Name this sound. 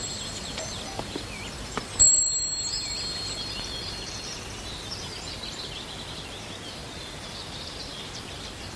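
chime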